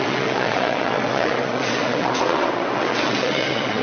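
Steady, loud background noise with a low hum and a few faint clicks.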